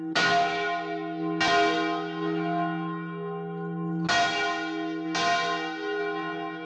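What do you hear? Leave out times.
The Purísima church bell, cast in 2000, swinging full circle on its wooden yoke (Valencian 'vol' ringing) and struck by its clapper.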